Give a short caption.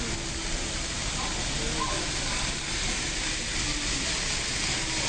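Model Shinkansen trains running along a layout's tracks: a steady, even rolling noise, with people talking faintly in the background.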